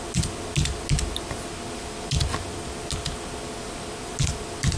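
Computer keyboard keystrokes: about seven separate key presses, typed slowly with uneven pauses between them.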